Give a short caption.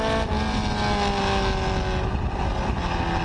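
Onboard sound of a Formula Junior racing car's engine at full racing speed.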